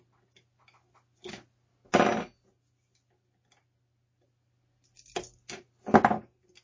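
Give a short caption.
Small metal tools clicking and clinking against a cable-TV tap's circuit board and metal housing as tweezers and a soldering iron are handled, in irregular sharp taps. A faint steady low hum runs underneath.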